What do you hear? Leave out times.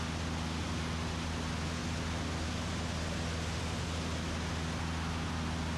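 Bücker Jungmann biplane's engine running steadily in cruise flight, a constant low drone under heavy wind rush on the outside-mounted camera.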